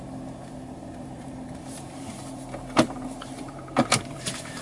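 Steady low hum of a 2015 Audi Q7's 3.0-litre V6 turbodiesel running, heard from inside the cabin, with a few sharp clicks about three and four seconds in.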